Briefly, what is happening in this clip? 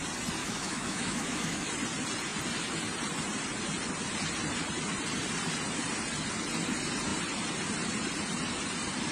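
Storm recordings joined by hard cuts. First, wind buffets the microphone with a deep rumble during a snowstorm.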